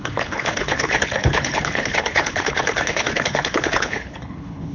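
Stainless-steel Mighty Mug travel mug rattling with rapid, even clicks as it is jostled and shaken by hand; the clatter stops about four seconds in.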